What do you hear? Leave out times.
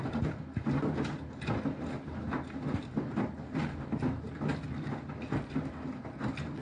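Beko WTK104121W front-loading washing machine tumbling a wet load in the wash, its drum motor humming steadily under a rapid, irregular clatter of clicks and knocks.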